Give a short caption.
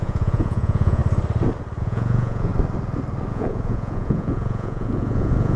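Bajaj Dominar 250's single-cylinder engine running steadily while the motorcycle is ridden, with a steady rush of road and wind noise.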